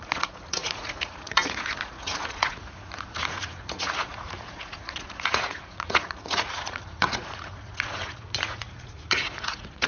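A spatula scraping and clacking against a metal wok as crab pieces in their shells are stirred in sauce: irregular sharp knocks and scrapes over a steady hiss.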